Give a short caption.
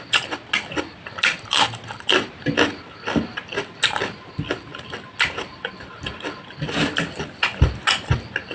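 Close-miked chewing of a hand-eaten meal of rice, curry and raw onion: a dense run of sharp mouth clicks.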